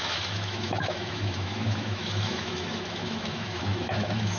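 Cooked rice being scraped out of a pot into a frying pan with a wooden spatula, with two short knocks of the spatula against the pot, about a second in and near the end. A steady low hum and a faint hiss run underneath.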